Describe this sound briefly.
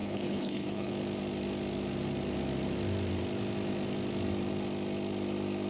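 A small motor or blower running with a steady, unchanging hum.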